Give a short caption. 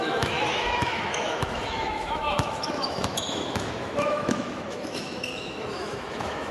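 Basketball game in a gym: a ball bouncing on the hardwood floor in repeated sharp knocks, with indistinct shouts and chatter from players and spectators echoing in the large hall. A few short high squeaks come through.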